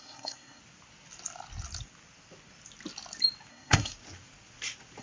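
Metal spoon mixing water into flour in an aluminium bowl: faint wet squishing and scattered light clicks, with a sharper knock about three and a half seconds in.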